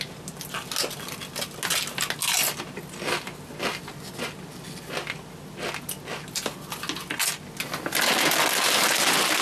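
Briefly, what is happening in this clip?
Close-up eating noise: a white food wrapper crinkling and rustling in the hands while food is chewed, in irregular bursts of crackling.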